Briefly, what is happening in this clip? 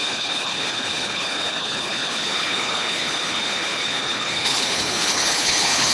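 Lockheed Martin F-35B Lightning II jet engine whining steadily.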